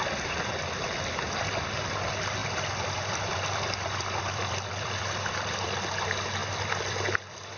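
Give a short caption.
Water of a pondless waterfall spilling over a stone ledge and running through a shallow gravel-and-boulder stream bed: a steady splashing trickle.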